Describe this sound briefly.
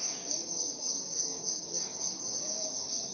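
Loud insect chorus, a high-pitched rhythmic pulsing drone typical of cicadas or crickets.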